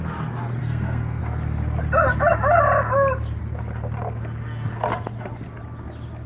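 A rooster crowing once, about two seconds in, one wavering call lasting just over a second, over a steady low hum.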